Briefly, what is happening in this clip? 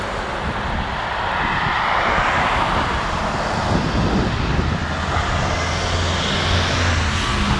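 Street traffic and wind on the microphone of a moving camera, a steady rushing noise.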